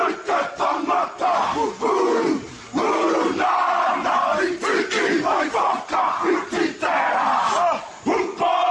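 A group of Māori men performing a haka, shouting the chanted lines together in a sharp, rhythmic beat.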